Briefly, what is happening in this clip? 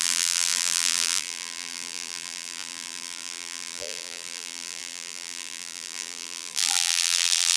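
Food sizzling in a frying pan, in edited cuts.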